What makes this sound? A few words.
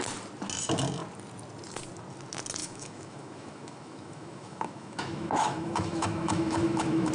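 knife chopping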